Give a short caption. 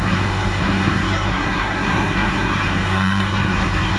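Diesel engine of a 2002 John Deere 410G backhoe loader running while the backhoe boom and bucket are worked.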